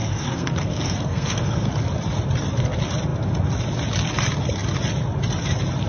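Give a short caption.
Aluminium foil crinkling and rustling as a foil parcel is unwrapped by hand, in irregular crackly bursts over a steady low rush.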